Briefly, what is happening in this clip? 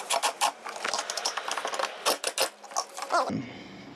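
Hand tools working the last screw out of a boat fitting.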